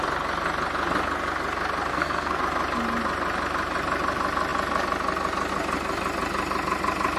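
Farmtrac 6055 T20 Powermaxx tractor's diesel engine running steadily at a low, even speed.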